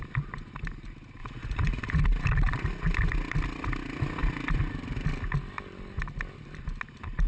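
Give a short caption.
Dirt bike engine running unevenly on a rough trail, recorded on board the moving bike, with a heavy, uneven low rumble and frequent knocks and clatter as it goes over the bumps.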